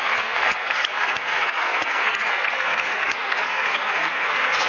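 Applause from a group of deputies on the benches: dense hand-clapping, with several single sharp claps standing out.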